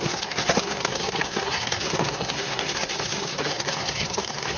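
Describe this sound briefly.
A child's bicycle rolling fast over asphalt, heard from a camera mounted on the bike: a steady, dense rattle of tyre and frame over the rough road.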